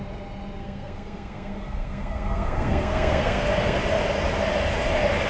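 Container freight train's wagons rolling steadily on the main line. About two seconds in, a louder, broad rush joins them as an electric passenger train comes through on the adjacent track.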